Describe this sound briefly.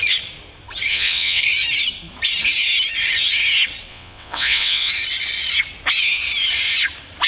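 Baby long-tailed macaque crying in distress.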